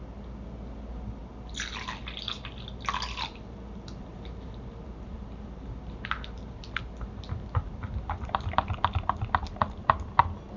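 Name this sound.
whisk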